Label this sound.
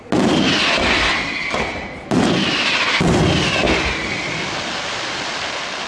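fireworks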